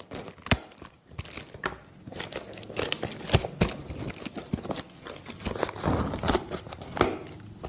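A taped cardboard shipping box being handled and opened by hand: crinkling and tearing of cardboard, with many irregular knocks and scrapes.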